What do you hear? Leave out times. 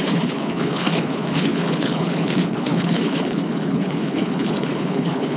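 Clear plastic zip-top bag crinkling as a hand sorts through the loose screws inside it.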